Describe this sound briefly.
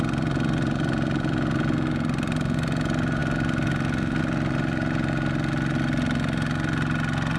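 Diesel engines of two-wheel walking tractors (hand tractors) running steadily as they pull loaded trailers through a flooded, muddy paddy.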